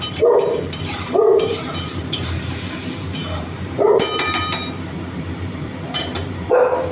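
A flat metal spatula stirring and scraping masala and potato pieces in a metal kadai, with a ringing clink against the pan about halfway through. A dog gives a few short barks in the background.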